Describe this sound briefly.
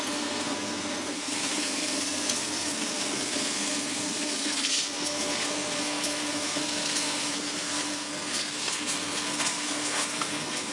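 Locomotive running along the track: a steady hum with wheel-on-rail and wind noise.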